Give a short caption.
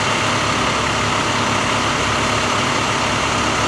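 Heavy truck engines idling steadily.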